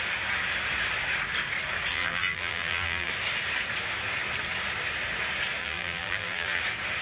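Steady rush of a fast passenger boat's engines and hull through the water, heard inside the passenger cabin, with a low rumble under a hissing wash and a few faint knocks, as the boat runs through two-metre waves.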